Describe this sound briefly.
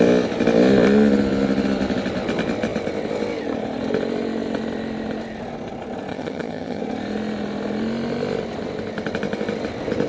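Yamaha YZ250 two-stroke dirt bike engine running under way, its pitch climbing and falling back several times as the throttle is worked.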